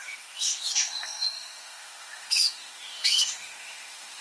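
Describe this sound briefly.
Budgerigars chirping and chattering: a steady stream of short, sharp, high calls.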